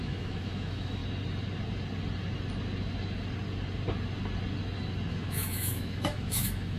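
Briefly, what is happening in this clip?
Steady hiss of a single-burner camp stove on a 1 lb propane bottle heating hot dogs in a frying pan.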